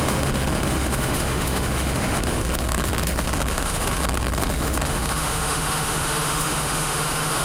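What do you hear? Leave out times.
Quadcopter drone's propellers and motors heard through its onboard camera microphone: a loud, steady buzzing noise.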